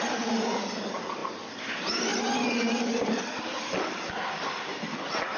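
Electric RC monster trucks racing over a concrete floor: the motors whine, rising and falling, over tyre noise, with a few sharp knocks in the second half as the trucks come down off the ramps.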